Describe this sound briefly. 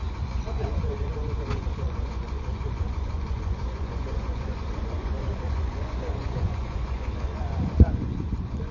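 Engine of a heavy armoured police truck running as it rolls slowly past, a steady low rumble.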